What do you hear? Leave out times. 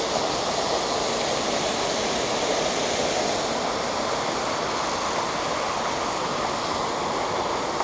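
Creek water rushing over a rocky riffle, a loud, steady rush close to the microphone.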